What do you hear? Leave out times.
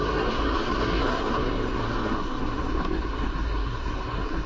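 450cc four-stroke single-cylinder dirt bike engine running while being ridden, its revs rising and falling as the rider works the throttle.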